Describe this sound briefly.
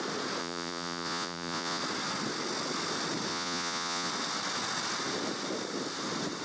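Steady rush of wind and small waves lapping on a river shore.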